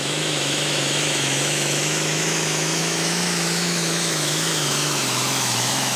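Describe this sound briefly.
Modified John Deere 8410 Super Farm pulling tractor's turbocharged diesel engine running flat out under load as it drags the pulling sled.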